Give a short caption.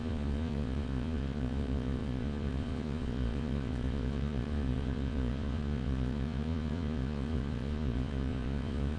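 A steady machine hum with one strong constant tone, unchanging in level throughout.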